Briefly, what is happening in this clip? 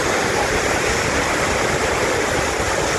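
Athirappilly waterfall rushing steadily: an even, unbroken wash of falling water.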